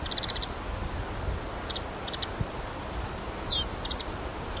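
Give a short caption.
Lapland bunting calls: short, dry rattles of a few quick ticks, given several times.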